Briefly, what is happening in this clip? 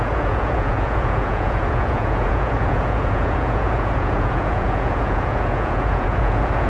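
Steady in-flight cabin noise of a Boeing 747: the even, unbroken rush of airflow and engines at cruise.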